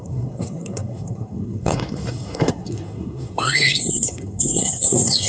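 Young otter squealing in high, wavering calls while suckling from a milk bottle: a short rising squeal about three seconds in and a longer one near the end, which drops in pitch as it ends. Two soft clicks come before the squeals.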